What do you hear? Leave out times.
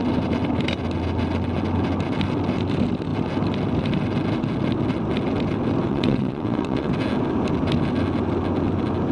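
Cabin noise inside an APR Stage 1–tuned Mk6 Volkswagen Golf GTI at track speed: the turbocharged 2.0-litre four-cylinder engine running under load over steady tyre and road noise. Small clicks and rattles are scattered throughout.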